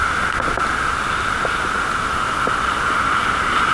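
Steady hiss of a bicycle rolling along a wet road in the rain, with two or three sharp clicks from the bike about half a second in.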